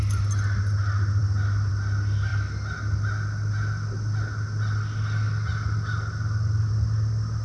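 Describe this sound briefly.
A steady low motor hum, with a fainter wavering whine above it.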